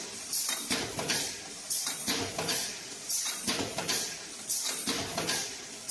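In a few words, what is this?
press machine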